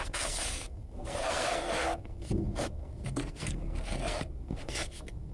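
Paper rustling in short, irregular bursts as sheets of handwritten notes are handled and a page is turned.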